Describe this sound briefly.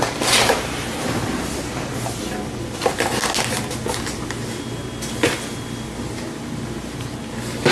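Quick, light tapping and clicking as a kitten paws at a mirror.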